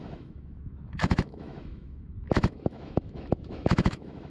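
M249 light machine gun firing three short bursts of a few rounds each, about a second and a half apart. A few fainter single shots fall between the second and third bursts.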